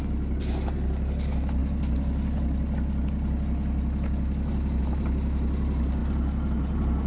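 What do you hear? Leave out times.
Porsche 981 Spyder's 3.8-litre flat-six idling steadily.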